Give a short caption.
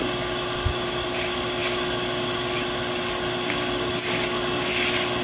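A small aluminium flashlight, a 4Sevens Quark Mini CR2, being unscrewed by hand.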